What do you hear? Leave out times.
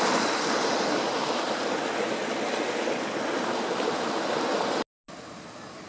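Steaming thermal spring water rushing down a stone-lined travertine channel.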